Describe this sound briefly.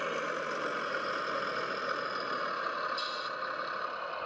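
Radio-controlled model construction machines running, a model Liebherr 970 tracked excavator among them.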